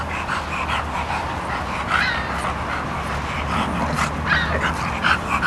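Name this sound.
dog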